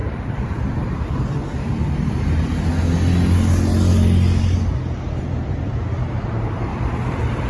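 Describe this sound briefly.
Road traffic: a steady hum of cars driving past.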